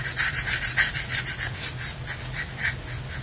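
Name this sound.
marker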